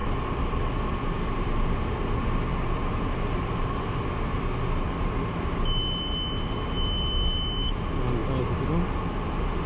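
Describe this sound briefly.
Steady in-flight cabin noise of a small aircraft: a constant drone of engine and airflow.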